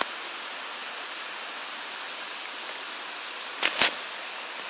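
Heavy tropical-storm downpour: a steady rushing hiss of rain. A sharp knock comes just after the start, and two more come close together about four seconds in.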